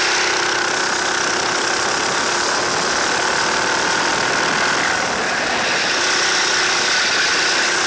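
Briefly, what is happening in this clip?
Go-kart engine heard from on board at race pace, running loud and hard, its revs dipping and climbing again a few times through the lap.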